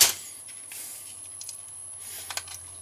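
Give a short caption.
Plastic tube squeezer being worked along a tube of tomato paste, the metal tube crinkling under it.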